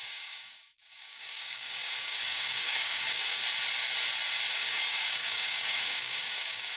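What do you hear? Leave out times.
Steady hiss of a high-voltage discharge setup running: an evacuated tube with magnet electrodes, glowing purple.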